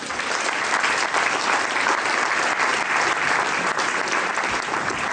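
Audience applauding: dense, even clapping from many hands.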